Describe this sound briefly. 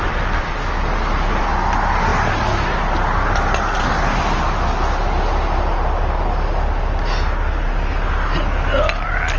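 A heavy diesel truck idling with a steady low drone while interstate traffic passes close by, its tyre and wind noise swelling and fading as vehicles go by.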